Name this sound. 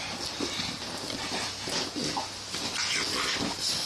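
dog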